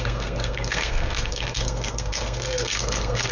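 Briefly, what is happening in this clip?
Trading card packs being handled.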